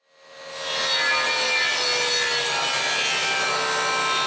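TACKLIFE MTS01A 10-inch jobsite table saw cutting through a piece of trim on a 45-degree bevel, the blade running steadily through the wood. The sound comes in over about the first second.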